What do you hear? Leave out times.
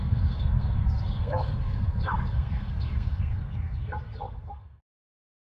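Birds chirping in quick, repeated descending notes over a steady low rumble.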